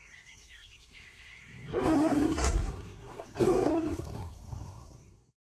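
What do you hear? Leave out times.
Birds chirping softly over a quiet outdoor bed, fading.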